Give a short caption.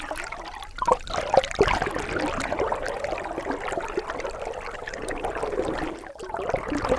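Creek water heard underwater through a hydrophone: a steady bubbling, gurgling flow of water rushing past rocks.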